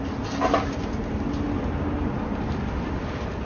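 A dove cooing in a low, drawn-out series of notes, with a short knock about half a second in.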